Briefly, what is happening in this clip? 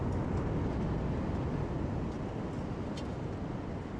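Shallow surf washing over the sand, a steady rush of water with wind rumbling on the microphone, slowly easing off, with a few faint ticks.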